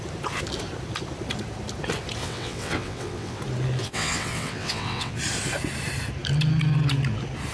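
Close-up eating sounds from grilled fish: irregular wet chewing clicks and lip-smacking, with crisp little snaps as charred skin and flesh are picked apart by hand. Two brief low hums come from a mouth, and there are a few stretches of breathy hiss.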